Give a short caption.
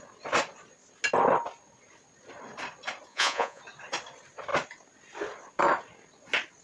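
Kitchen clatter.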